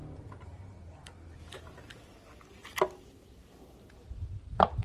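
Paper masking tape being pressed and smoothed onto a metal axe head by hand, a soft rustle, with two sharp clicks or knocks, one about three seconds in and a louder one near the end.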